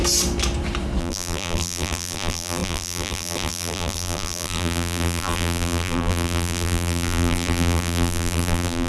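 A cloth rubbing over a stainless steel stovetop wet with spray cleaner: repeated rubbing strokes, dense in the first half, then fainter.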